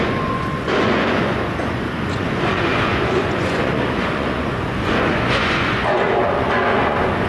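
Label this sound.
excavator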